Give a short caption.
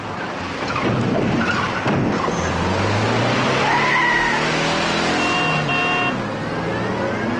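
Cars pulling away and driving off: engines revving up and down, with tyres squealing.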